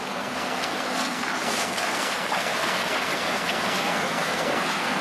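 Muddy water churning and splashing as a Mitsubishi Montero drags a wooden plank leveller through a flooded field, with the SUV's 3.2-litre turbodiesel running under it. A steady rushing noise that grows slightly louder.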